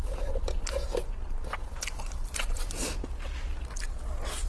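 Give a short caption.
Crunching bites into the crisp fried crust of a pan-fried vegetable pocket (cai hezi), with chewing between them, close to the microphone. A steady low hum runs underneath.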